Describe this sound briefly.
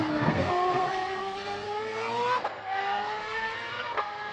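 Formula 1 car engine at full throttle as the car passes and pulls away.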